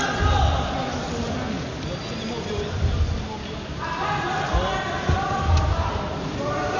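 Men's voices calling out in a large hall over a noisy background during MMA ground grappling, with a few dull low thumps.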